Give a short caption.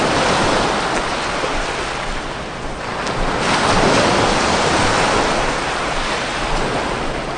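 Sea waves breaking on a beach.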